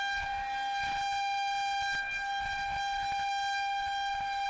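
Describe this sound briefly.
Federal Signal 2001-130 electromechanical outdoor warning siren sounding a loud, steady single tone as a tornado warning alert, its pitch holding level throughout.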